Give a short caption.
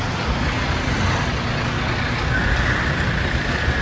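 Steady road traffic from passing cars, heard at street level.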